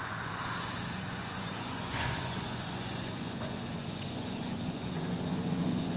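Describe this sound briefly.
Steam locomotive standing at a station with its coaches: a steady low hum over a hiss, the hum shifting in pitch a couple of times.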